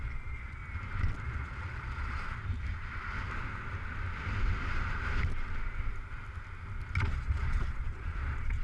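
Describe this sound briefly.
Skis sliding and scraping over packed snow, a steady hiss with wind buffeting the microphone, broken by a handful of sharp knocks as the skis hit bumps.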